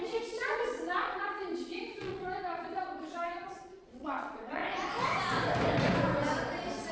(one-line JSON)
{"title": "Wyspa Sobieszewska, Gdańsk, Poland - Warsztaty w szkole", "date": "2015-10-01 08:44:00", "latitude": "54.34", "longitude": "18.91", "altitude": "2", "timezone": "Europe/Warsaw"}